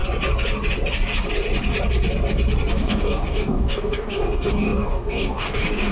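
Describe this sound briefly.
Small paintbrush scratching and dabbing thinned oil paint onto paper in many short, quick strokes, faint and irregular.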